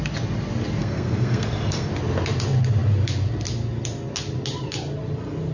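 Plastic snap clips of a Huawei Y6 II smartphone's housing clicking into place as the frame is pressed together by hand: a rapid, uneven series of sharp clicks, loudest in the second half, over a steady low hum.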